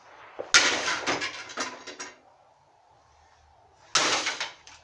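Firecrackers going off: a loud bang about three-quarters of a second in, followed by a quick run of sharp cracks, then a second loud bang about four seconds in that dies away.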